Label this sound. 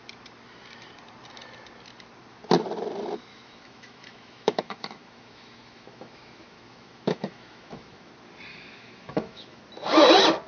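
cordless drill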